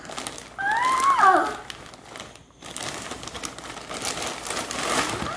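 Plastic shopping bag crinkling and rustling as a child's hands rummage inside it and pull a dress out. About half a second in, a child's voice gives one short call that rises and then falls in pitch.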